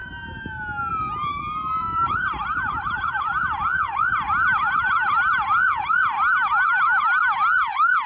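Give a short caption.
Ambulance siren.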